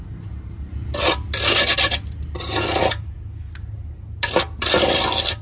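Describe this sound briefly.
Small pointed trowel scraping across wet cement in a mold, smoothing its surface in about five short strokes.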